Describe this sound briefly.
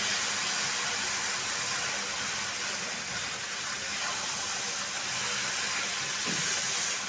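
Semai (fried vermicelli) with sugar and milk sizzling with a steady hiss in a nonstick frying pan as it is stirred with a silicone spatula, the sweetened liquid cooking off as the semai dries.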